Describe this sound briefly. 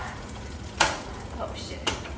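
Metal tongs and stainless steel pots and pans clinking and clattering.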